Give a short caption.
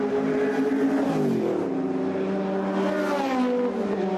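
Racing cars passing at speed one after another, about five in all. Each engine note drops in pitch as the car goes by, and there is scarcely a gap between one car and the next.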